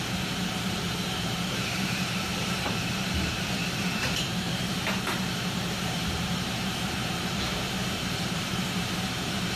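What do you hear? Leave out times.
Commercial kitchen exhaust hood fan running with a steady hum, over water hissing on a hot flat-top griddle as it is scrubbed, with scattered knocks and scrapes of the cleaning tools.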